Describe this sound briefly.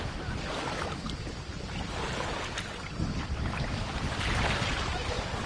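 Wind buffeting the microphone over the rushing wash of sea waves.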